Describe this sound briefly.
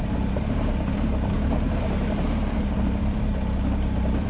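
An engine running steadily at an even speed over a constant rushing noise, typical of riding along on a motor vehicle.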